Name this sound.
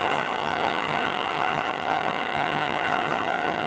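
level crossing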